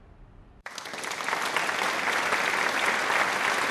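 Applause, a dense crowd of hand claps, starting abruptly about a second in after a moment of quiet room tone.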